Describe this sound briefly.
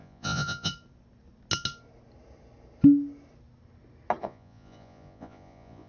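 Scotch being poured from a bottle into a glass tumbler.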